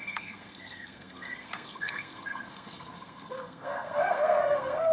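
Birds chirping, with two sharp clicks in the first two seconds and a louder, busier stretch of sound in the last second and a half.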